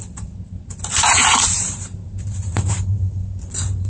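Rustling and scraping as hands and wiring are moved around under a car dashboard, one burst about a second long, followed by a single sharp click.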